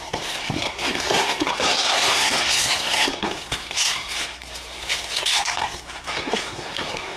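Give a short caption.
Cardboard shipping box being unpacked by hand: cardboard and packing rustling and scraping, with small knocks and clinks of the parts inside.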